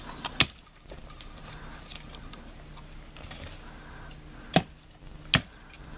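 A large blade chopping into the base of a standing sapling: four sharp, short chops into the wood, one about half a second in and three more in quick succession near the end.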